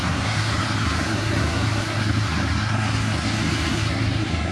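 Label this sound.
engine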